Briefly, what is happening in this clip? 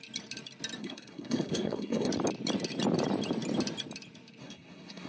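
Wind chimes tinkling lightly.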